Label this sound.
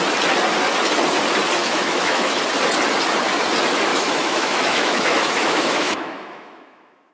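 rain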